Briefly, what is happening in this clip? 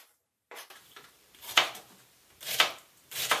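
Chef's knife slicing a red onion on a plastic cutting board.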